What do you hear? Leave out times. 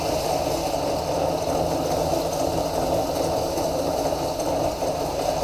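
Sandpaper held against a PVC sleeve on the spinning wheel of an electric drift trike, a steady loud rasping sanding sound over the motor.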